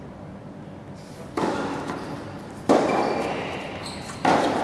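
Tennis ball struck by racquets three times, about a second and a half apart: a serve and then two rally shots, each hit ringing out with a short echo under the covered court's roof.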